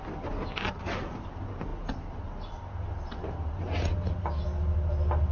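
Trek Domane carbon fork and frame being handled as the fork's steerer is fitted into the head tube: scattered light clicks and knocks over a low rumble of handling noise that grows louder near the end.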